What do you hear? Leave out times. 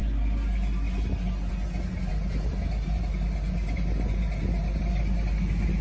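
Ford 400 cubic-inch V8 with a mild cam idling steadily through a dual Flowmaster exhaust.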